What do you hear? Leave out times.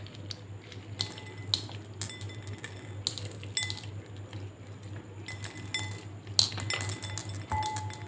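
Glossy slime studded with small beads being squeezed and kneaded by hand over a glass bowl: irregular clusters of sticky clicks and pops, with beads clinking against the glass. A steady low hum lies underneath.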